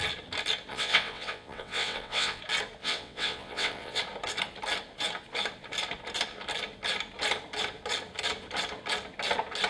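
Socket ratchet wrench clicking in quick, even strokes, about four a second, as it runs in the 14 mm bolts that mount a pressure washer pump to the engine.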